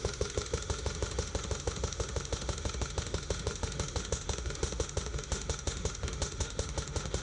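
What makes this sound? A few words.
stationary engine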